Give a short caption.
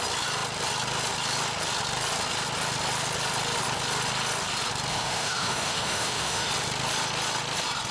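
Edger-turned-stump-grinder, a Briggs & Stratton 4.5 hp vertical-shaft engine driving a 10-inch carbide-tipped saw blade, running under load as the blade grinds into a hard mulberry stump: a steady, continuous grinding rasp over the engine's hum.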